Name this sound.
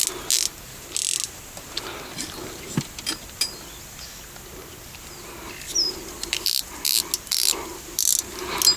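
mechanical clicking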